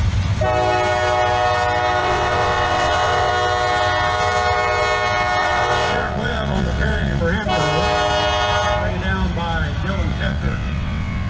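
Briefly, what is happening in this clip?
Horn of a Norfolk Southern AC44C6M diesel locomotive sounding four blasts, long, short, long, short, over the low rumble of the slow-rolling freight train's diesel engines.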